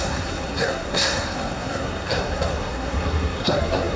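A man coughing in several short bursts, the cough of someone ill.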